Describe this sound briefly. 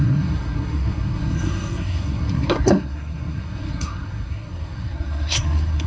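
Light metallic clinks and taps of small parts being handled.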